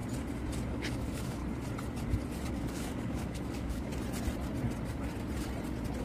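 Soft rustling of newspaper parcels and a carry bag, with a few light taps, as food parcels are packed into the bag by hand, over a steady low hum.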